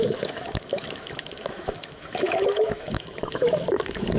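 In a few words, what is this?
water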